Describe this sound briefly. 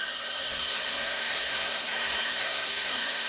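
DeWalt DCD999 cordless drill running under load, boring a large Forstner bit into thick wood: a steady motor and gear whine that holds its pitch without bogging down.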